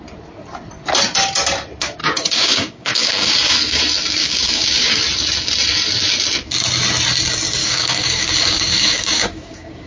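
Stick electrode arc welding on a steel truck leaf spring, after a sharp clack at the very start. The arc is struck in a few short bursts about a second in, then crackles and sizzles steadily, breaks off for about a second near ten seconds, and is struck again.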